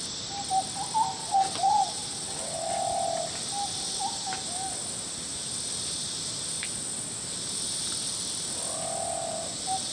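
Rainforest ambience: a steady high insect drone, with two bouts of short, low calls from an unseen animal, each note rising and falling in pitch. One bout comes about half a second in and the other near the end.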